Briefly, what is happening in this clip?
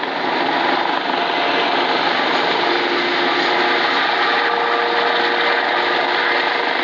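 Kawasaki OH-1 observation helicopter lifting off and flying low.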